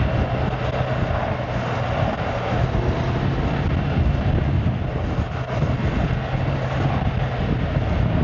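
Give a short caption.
Wind rushing over the microphone with a steady low road rumble, recorded at speed behind a downhill longboarder on asphalt.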